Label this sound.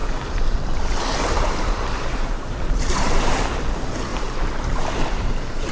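wind and surf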